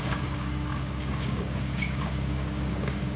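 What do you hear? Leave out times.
CAT 307E mini excavator's diesel engine running steadily, with the steel bucket crunching and scraping through soil and stones several times.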